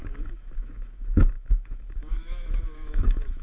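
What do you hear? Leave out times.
Low rumble of wind and road bumps on a bicycle-mounted action camera's microphone as the bike rolls over pavement and grass, with a few sharp knocks. A voice calls out several times over it.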